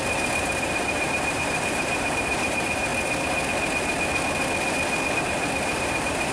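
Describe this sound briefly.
British Rail Class 20 diesel locomotive running as it passes slowly at close range, with a steady high whistle over the engine noise.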